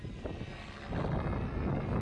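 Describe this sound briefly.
Electric RC helicopter flying aerobatics, its main rotor blades whooshing loudly in swells that rise and fall as it climbs and flips. A faint steady high whine runs under the rotor noise.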